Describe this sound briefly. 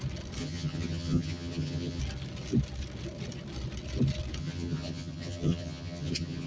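Inside a car driving in heavy rain: a steady engine and road rumble.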